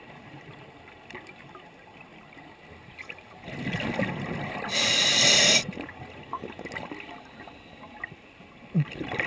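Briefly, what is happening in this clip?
Scuba diver breathing through a regulator underwater.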